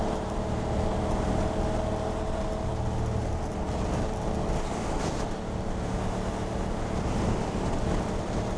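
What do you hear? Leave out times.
Ducati Monster 620's air-cooled L-twin engine running at a steady highway cruise, heard from the rider's seat over a constant rush of wind noise.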